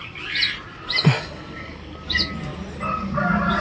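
A few brief, high bird chirps, spaced a second or so apart, over faint outdoor background.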